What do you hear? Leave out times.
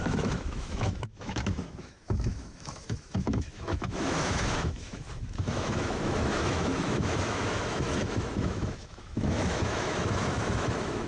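A plastic whitewater kayak sliding down a snowy bank, its hull scraping and hissing over the snow in uneven surges with short pauses, and spruce branches brushing past the boat.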